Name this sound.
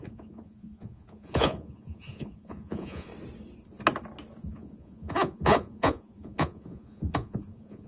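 window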